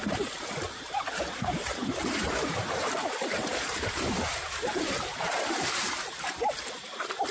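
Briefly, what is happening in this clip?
Shallow stream water splashing hard and irregularly as someone wades and scrabbles through it, plunging their hands in to grab at fish.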